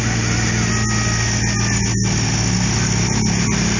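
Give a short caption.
Diesel engine of an amphibious excavator running steadily while the arm digs, with a deep, even hum that swells slightly a couple of times under load.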